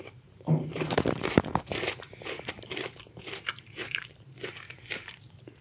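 Chewing a mouthful of a chocolate-coated strawberry wafer bar with crunchy waffle-cone pieces. The crunching is strongest about half a second in, then goes on as steady chewing crunches that slowly grow fainter.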